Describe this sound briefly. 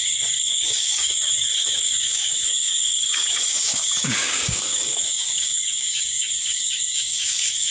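Night chorus of crickets and other insects: a steady high trilling throughout. It comes with soft rustles and thumps of footsteps through grass.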